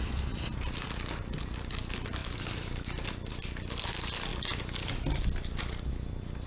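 Clear plastic packaging crinkling and rustling as it is handled, with small ticks, loudest about four seconds in.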